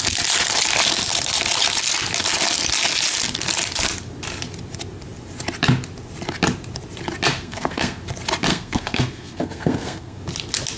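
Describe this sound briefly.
Foil wrappers of Panini Prizm trading-card packs crinkling and tearing as packs are opened.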